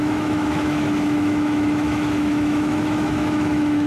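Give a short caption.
Harsco 6700SJ2 track tamper's diesel power unit and hydraulics running hard with a strong, steady drone. The pitch sags briefly several times.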